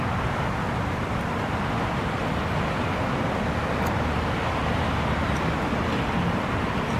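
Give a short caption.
Steady low outdoor rumble with a hiss over it, from wind on the microphone and nearby road traffic.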